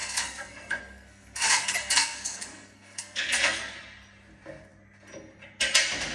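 Metallic clattering and knocking in four short bursts, from hands working on metal fittings overhead.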